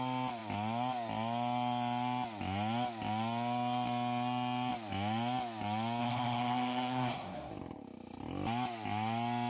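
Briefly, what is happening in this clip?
STIHL MS 070 two-stroke chainsaw ripping a log lengthwise at full throttle.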